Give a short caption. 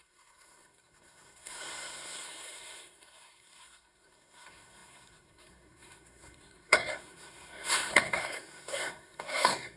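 Chopped garlic and scallions sizzling in a stainless steel pan cooked without oil, with a spatula scraping and clinking against the pan in two runs of quick strokes.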